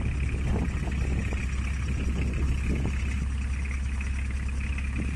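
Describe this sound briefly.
Boat engine running steadily.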